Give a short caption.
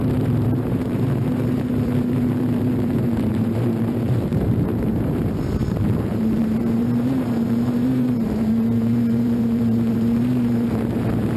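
Electric motors and propellers of an FPV multirotor drone buzzing steadily, heard close up through the aircraft's own onboard camera. The pitch wavers and shifts as the throttle changes.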